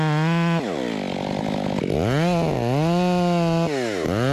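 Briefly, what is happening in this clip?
Large two-stroke chainsaw cutting into a cottonwood trunk, its engine pitch rising and falling over and over as the chain bites into the wood and eases off.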